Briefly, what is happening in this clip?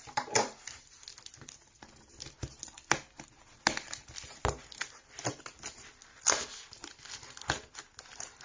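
Packaging being torn open and crinkled by hand.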